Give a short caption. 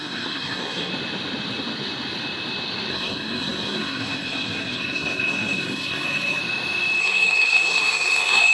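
A freight train passing close by.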